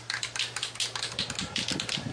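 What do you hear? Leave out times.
Aerosol spray paint can hissing steadily as a light first coat is sprayed.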